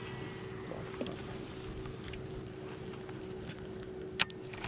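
Bass boat's electric trolling motor humming steadily, with a few sharp clicks or taps near the end.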